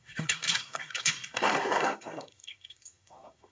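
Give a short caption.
Wet scouring pad rubbing a soapy penny, with water splashing and dripping into a metal bowl.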